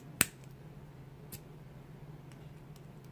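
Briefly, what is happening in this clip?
Sparse sharp metallic clicks and clinks as a small brass padlock and its keys are handled, with soft rubbing and rustling of the coated-canvas handbag as it is turned.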